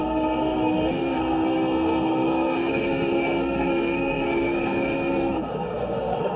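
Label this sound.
steam whistle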